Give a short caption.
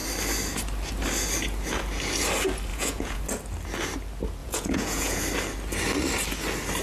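Close-miked chewing and biting of a fried chicken burger, full of irregular clicks of mouth and food sounds.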